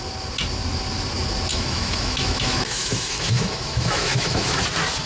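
Scattered light clicks and a few soft knocks of small screws and tools as the handle screws are fitted to a custom knife.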